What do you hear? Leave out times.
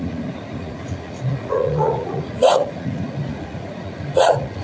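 Dogs barking now and then in a shelter kennel block.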